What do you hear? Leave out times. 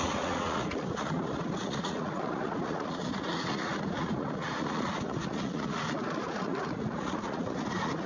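Boeing 787-9's twin GEnx-1B turbofan engines at takeoff thrust during the takeoff roll, a steady loud jet noise heard from behind the aircraft as it rolls away down the runway.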